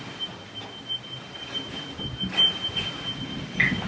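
Smoke alarm beeping faintly in the background: a thin, high, single-pitched tone that pulses louder and softer, over near-silent room tone.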